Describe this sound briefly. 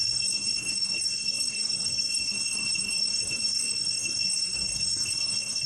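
Cicada chorus: a steady, loud, shrill high-pitched whine that holds one pitch without a break.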